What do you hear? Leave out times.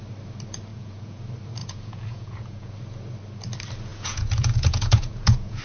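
Computer keyboard being typed on in two bursts of quick key clicks.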